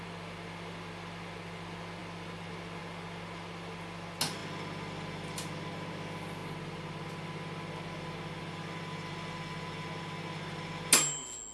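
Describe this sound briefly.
A dial-timer microwave oven running with a steady electric hum.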